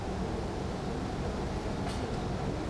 from/behind window, Mladinska, Maribor, Slovenia - hot quietness
summer afternoon with 40˚, doves, dry leaves ...